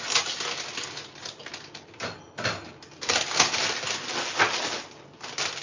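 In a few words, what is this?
plastic bag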